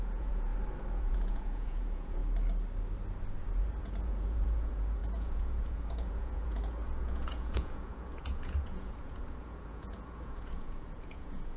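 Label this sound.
computer mouse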